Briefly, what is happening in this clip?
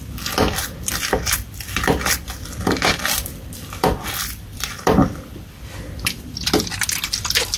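A metal spatula stirring and lifting a wet, gritty mix of fake snow, glitter glue and glitter in a glass bowl.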